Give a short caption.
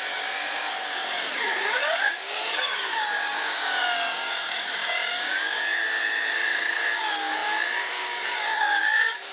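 Electric power saw cutting wood, its motor pitch wavering under load.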